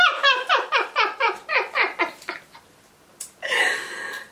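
A woman's high-pitched laughter: a quick run of about a dozen 'ha' pulses, each dropping in pitch, fading out after about two and a half seconds, followed by a short breathy exhale.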